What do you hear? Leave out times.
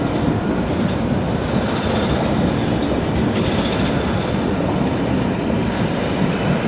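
A Class 66 diesel freight locomotive approaches and passes.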